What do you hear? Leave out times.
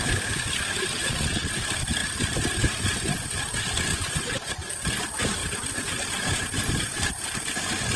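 Wood lathe running with a laminated blank spinning, a steady motor whine under it.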